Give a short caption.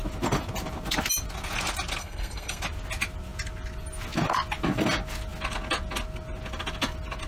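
Metal tools and wheel hardware clinking and clattering intermittently as a snowblower wheel is taken off its axle and a new one fitted, with two short runs of rapid clicking from a socket ratchet.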